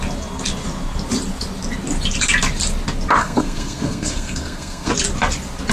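Wet squelching and clicking of rice and dal being mixed by hand on a plate, with eating smacks; one sharper click about halfway through.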